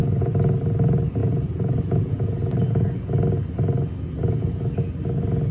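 Steady low rumble of water churning through a flow test tank, with an uneven pulsing.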